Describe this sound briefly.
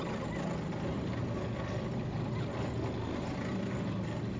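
Slope monorail's drive unit running steadily under load as the car climbs a steep rail, heard sped up at double speed.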